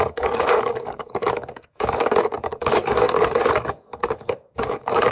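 Plastic paint sticks clattering against each other and the sides of a plastic tub as a hand rummages through them: bursts of rapid clicking, with short breaks about one and a half and three and a half seconds in.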